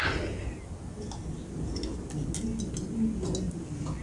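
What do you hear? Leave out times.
Light clicks and ticks of a small plastic bottle cap being twisted and worked off by hand.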